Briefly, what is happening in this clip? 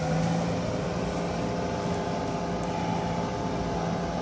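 Landini Rex 4-080 GT tractor's diesel engine running steadily under load while ploughing.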